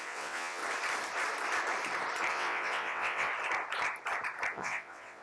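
Audience applauding: the clapping sets in all at once, holds steady, then thins out to scattered claps near the end.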